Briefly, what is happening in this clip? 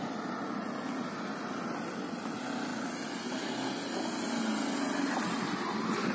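Hyundai Santro hatchback driving on loose gravel and dirt.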